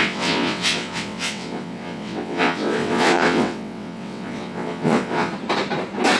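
A dog nosing and pawing a pot on a hard floor: a few irregular knocks and scrapes, the loudest about three and a half seconds in, over a faint steady low hum.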